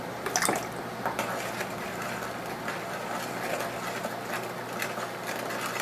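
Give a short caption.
Metal tool scraping wet clay at the foot of a tumbler spinning on a pottery wheel.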